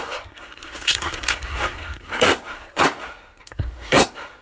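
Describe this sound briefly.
Pistol fired rapidly, about two dozen shots in singles and quick pairs.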